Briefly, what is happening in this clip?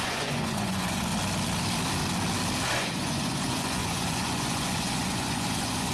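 Nitromethane-fuelled Daimler V8 dragster engine running at a steady idle.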